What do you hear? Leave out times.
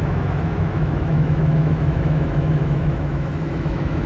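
Steady engine and road noise heard from inside a pickup truck's cab as it drives at highway speed, a constant low hum under tyre rumble.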